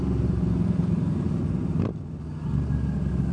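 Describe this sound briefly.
Yamaha V-Star 1300's V-twin engine running steadily at cruising speed under wind noise, heard from the rider's helmet.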